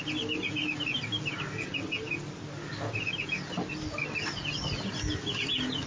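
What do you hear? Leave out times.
Several young chicks cheeping: a quick, uneven run of short high peeps, often overlapping, over a faint steady hum.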